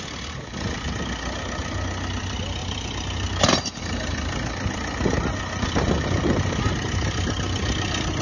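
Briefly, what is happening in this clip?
Portable air compressor's engine running steadily with a low hum, supplying a 90 lb pneumatic jackhammer.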